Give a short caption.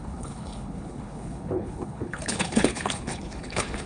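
A baked sweet potato being peeled by hand over a ceramic bowl: soft tearing and crackling of the skin.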